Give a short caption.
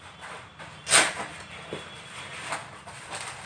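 Metal detector carry bag and shaft being handled as the stick is pulled out of the bag. There are three fabric swishes.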